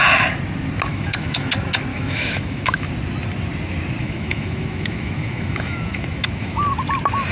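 A brief scrape as a plastic pestle is drawn out of a mortar, then a handful of light, sharp clicks, with a short bird chirp near the end.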